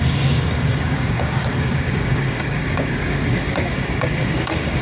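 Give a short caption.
Hammer knocking a nail into a wooden plank.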